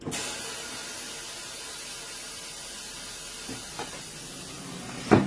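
Air hissing out steadily, interrupted by a single sharp knock about five seconds in; a second hiss starts just before the end.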